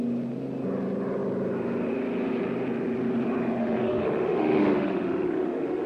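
Supermarine Stranraer flying boat's twin radial engines droning as it flies low, the engine note stepping down about a second in. A rushing noise builds over the drone and peaks near the end.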